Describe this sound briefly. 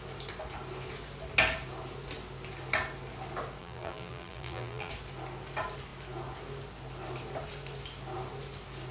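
Beef slices frying in olive oil in a pan, sizzling steadily, while a wooden spatula stirs them and scrapes and knocks against the pan.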